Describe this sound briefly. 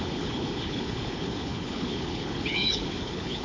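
Wild birds calling in short chirps and whistles over a steady low background rumble.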